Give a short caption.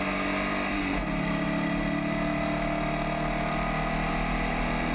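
Formula First race car's engine running hard on track, picked up by the onboard camera. Its pitch rises and falls slowly with the car's speed.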